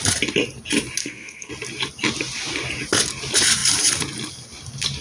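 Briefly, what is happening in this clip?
Dry, chalky white clay chunks being crunched and crumbled, in repeated bursts of crisp crackling and sharp clicks.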